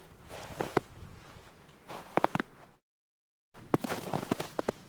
Sound effects > Human sounds and actions
The snowy season has arrived; Recording of footsteps in crunchy snow (slight wind) Recorded with the Sennheiser MKE600 on a Zoom H4n Pro
zoom, foley